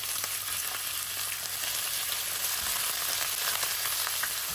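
Sliced pork sizzling steadily in hot olive oil in a nonstick wok, with fine crackling, as a spatula stirs the pieces.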